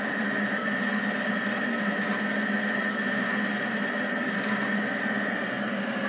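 Rostock delta 3D printer running, its stepper motors and fans giving a steady whine over a low hum.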